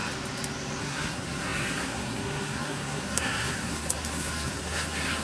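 Kohler engine of an old Simplicity lawn tractor running steadily at a constant speed, with a few faint ticks and light handling rustles over it.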